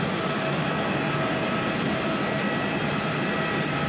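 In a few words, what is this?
jet airliner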